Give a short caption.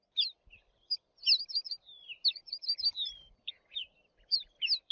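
Ortolan bunting calling.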